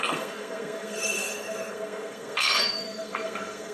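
Steel clinking on an anvil as a spring-steel plate and a slitting chisel are set down and handled on its face: a few light clinks and one louder, ringing clank about two and a half seconds in.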